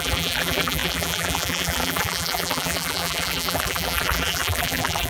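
Barbecue sauce boiling around grilled chicken pieces in a pan, a steady crackle of small bubbling pops as the sauce boils down to thicken.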